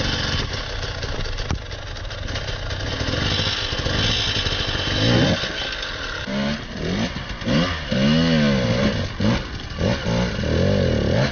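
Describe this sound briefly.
Husqvarna enduro dirt bike engine revving up and down in short repeated bursts as it crawls over boulders, with clatter and knocks from the tyres and rocks.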